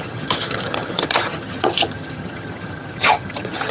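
Washi tape being pulled off its roll and torn by hand, with light paper handling: four short, sharp rips over a faint rustle.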